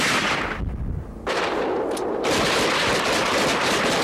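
Rapid rifle gunfire, many shots close together, starting suddenly and running on without a break, with a slight lull about a second in.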